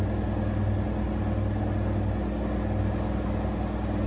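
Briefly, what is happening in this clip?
Front-loading washing machine in its wash phase: the drum turning with water in it over a steady motor hum, a low tone pulsing on and off.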